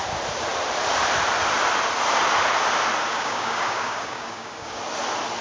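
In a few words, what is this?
rushing noise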